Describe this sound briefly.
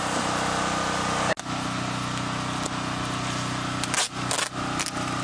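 An engine runs steadily throughout.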